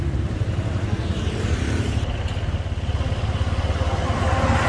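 Motor scooter engine running with street traffic, a steady low rumble. A vehicle passing gets louder near the end.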